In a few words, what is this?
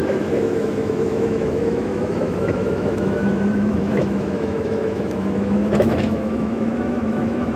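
forklift engine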